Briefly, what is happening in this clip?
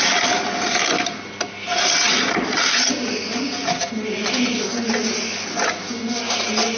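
Pencil drawn along a metal straightedge on a block of timber.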